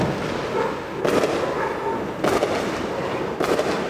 Sound effects > Natural elements and explosions
Fireworks in Lima 01-01-2026 (excerpt)
I've recorded it in January 01, 2016 at 12:02 AM, at Santiago de Surco neighborhood in Metropolitan Lima, near Chorrillos, in an apartment backyard. It sounds like a battlefield from New Year's Eve to past midnight (And so in "Holy" Christmas Eve night. I uploaded an excerpt because some people ruined the original 11-minutes record. You can use it for a war battle scene.
Battle, Combat, Explosion, Rumble, War